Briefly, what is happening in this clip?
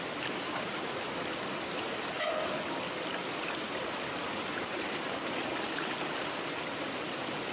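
Steady rushing of running water.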